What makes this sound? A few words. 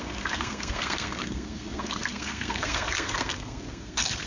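wading footsteps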